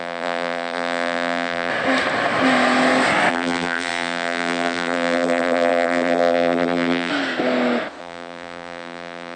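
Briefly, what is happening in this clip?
Historic rally cars driven flat out along a gravel special stage, their engines revving up and down through the gears as they approach. Loud passes come one after another, the loudest with a sharp drop in pitch as the car goes by close.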